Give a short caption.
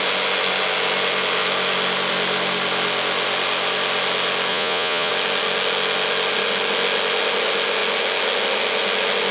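Corded jigsaw cutting through plywood.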